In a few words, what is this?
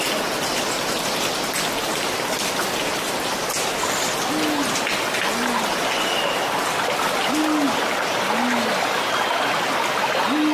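bird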